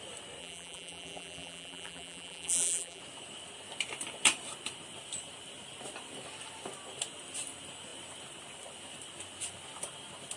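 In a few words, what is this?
frying seeds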